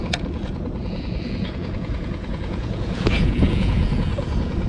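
Wind rumbling on the camera microphone, with two sharp handling knocks: one just after the start and a louder one about three seconds in.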